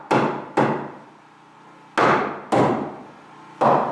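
Hammer blows on a tight-fitting wooden rough sill, driving it down between the wall studs of a window opening: five sharp strikes, two in quick succession, then after a pause three more, each ringing out briefly.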